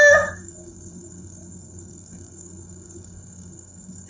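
A woman's sung final note of a Telugu padyam, held on one steady pitch, ends about half a second in. After it there is only a faint, steady high-pitched whine.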